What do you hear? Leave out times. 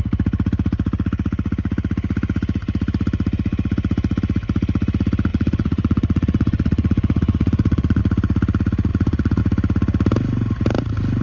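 2022 Honda CRF300L's single-cylinder engine running through a freshly fitted Yoshimura RS-4 full exhaust with no spark arrestor.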